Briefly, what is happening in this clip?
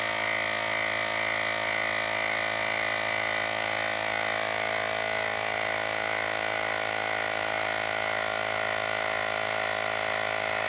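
Battery-powered portable tyre inflator's small electric compressor running steadily, pumping up a mountain bike's front tyre toward its 45 psi preset.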